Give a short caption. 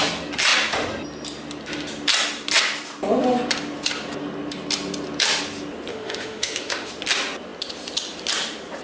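Small magnetic balls clicking sharply together at irregular intervals as strings of balls are snapped and pressed into rows of a flat sheet.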